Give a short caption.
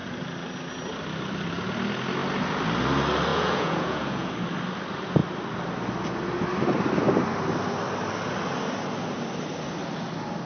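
A 1999 Ford Falcon's V8 engine idling steadily.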